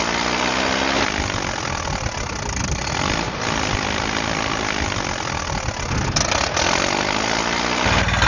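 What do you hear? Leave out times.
Tractor engine running steadily with a deep low hum.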